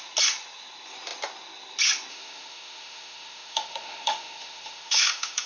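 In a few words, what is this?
transmitter controls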